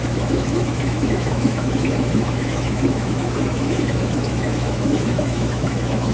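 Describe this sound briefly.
Large overflow aquarium's circulating water: a steady pouring and trickling of water stirring the surface full of air bubbles, over a constant low hum.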